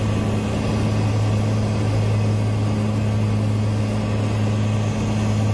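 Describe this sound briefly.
Jet airliner's engines at takeoff power, heard from inside the passenger cabin during the takeoff run and climb-out. A loud, steady drone with a strong low hum over rumbling noise.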